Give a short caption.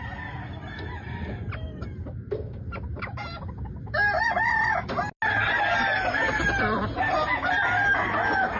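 Gamefowl roosters crowing again and again.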